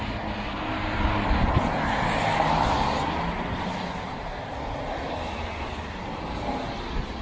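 A car passing close by on a wet road: tyre hiss swelling to a peak about two and a half seconds in and then fading away.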